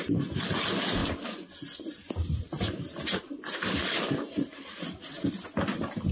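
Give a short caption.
Puppies scrambling over and through a fabric cat tunnel and blankets: crinkly rustling and scratching in irregular bursts, with a few short pauses.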